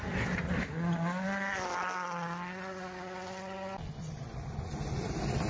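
Turbocharged four-cylinder WRC rally car engine at high revs, its pitch rising and falling as the throttle is worked and gears change on a gravel stage. About three and a half seconds in, the sound switches suddenly to a closer, noisier pass of a Toyota Yaris WRC sliding on gravel.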